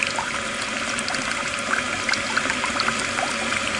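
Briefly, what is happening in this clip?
A trickling, water-like hiss full of small crackles, fading in from silence and growing steadily louder.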